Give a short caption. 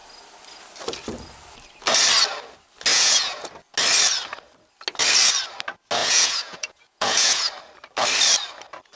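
Lumber being handled with scattered knocks and clatter of boards.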